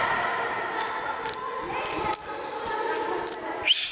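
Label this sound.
children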